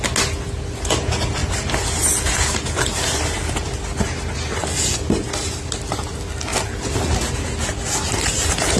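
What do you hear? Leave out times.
A razor blade cutting and scraping along brown packing tape on a cardboard parcel, with scattered small clicks, scratches and short crinkles of the tape.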